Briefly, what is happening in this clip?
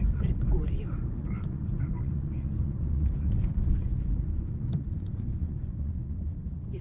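Steady low rumble of a car's engine and tyres on the road, heard from inside the moving car.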